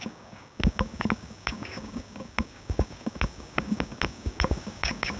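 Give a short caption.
Footsteps on a hardwood floor.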